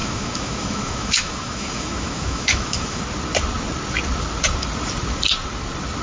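Glitter slime being poked and pressed with fingers in a glass jar, giving about six short, sharp clicks at irregular spacing, the loudest about one and a half seconds in and just before the end.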